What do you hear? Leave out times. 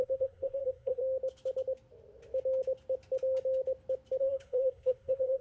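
Morse code (CW) on the 80 m band through an Icom IC-746PRO transceiver: a single steady mid-pitched tone keyed on and off in quick dots and dashes. Faint band noise and small static clicks run underneath.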